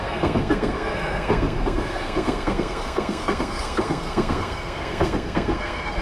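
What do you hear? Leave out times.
Container freight train passing at close range.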